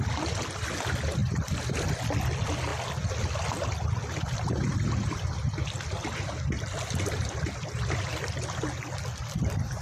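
Small waves lapping at a sandy river shore, with wind rumbling on the microphone and a few light splashes as a cast net is drawn in through the shallows.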